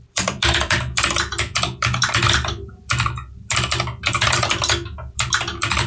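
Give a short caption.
Typing on a computer keyboard: quick runs of keystrokes broken by short pauses.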